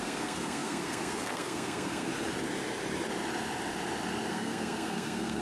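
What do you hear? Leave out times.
Steady low drone of ship engines passing close.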